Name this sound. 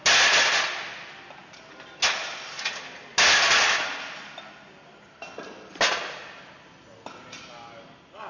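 yoke frame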